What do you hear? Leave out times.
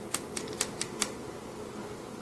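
Small tactile push buttons on a homemade microcontroller board clicking, about fourteen sharp clicks in quick pairs and short runs, as the LCD menu is stepped through. A faint steady hum runs underneath.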